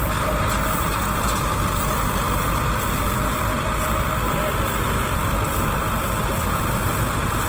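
Rice combine harvester running steadily, its engine and threshing noise heard from a distance as an even drone.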